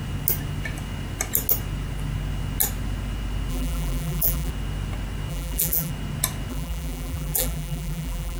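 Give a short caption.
Computer mouse button clicks, about ten sparse single clicks and quick pairs, over a faint steady electrical hum.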